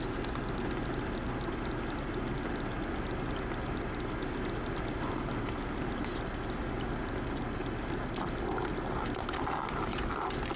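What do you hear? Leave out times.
A pot of seasoned blue crabs steaming, a steady hiss throughout.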